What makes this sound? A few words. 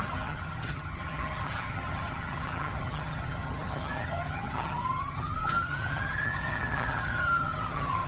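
siren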